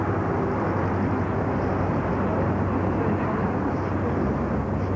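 Outdoor city background: a steady low rumble with faint, distant voices of people.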